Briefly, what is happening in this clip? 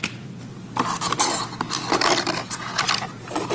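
Cardboard box flaps and paper booklets being handled and pulled out of a small product box.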